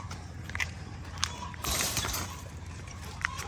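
A Rottweiler moving about at a wire panel fence: faint scattered clicks and scuffs, with a short rushing breath or rustle about one and a half seconds in.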